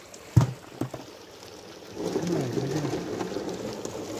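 Water rushing down a metal gold sluice over gravel, growing louder about one and a half seconds in. A single sharp knock comes a little before that.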